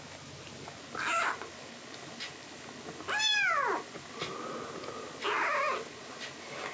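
A young black-and-white tuxedo kitten meowing once: a single short cry, more than half a second long, about halfway through, that rises briefly and then slides down in pitch.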